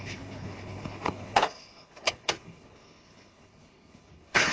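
A few sharp clicks of the Maruti 800's ignition key being turned, then near the end its 796 cc three-cylinder petrol engine cranks and fires, catching at once now that the faulty MAP sensor has been replaced.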